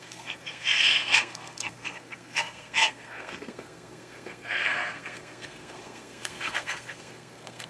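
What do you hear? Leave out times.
A plastic opening pick scraping through the display adhesive of an iPad Air 4, in several short scraping strokes with scattered light clicks of plastic on glass and frame, as the screen is worked loose and lifted free.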